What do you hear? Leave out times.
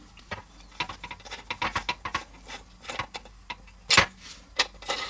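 Hard plastic toy-kit parts clicking and clattering as they are handled and pushed together.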